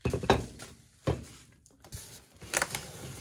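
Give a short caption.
Hands opening the flaps of a cardboard box and reaching inside, with scattered knocks and rustles of cardboard and parts being moved.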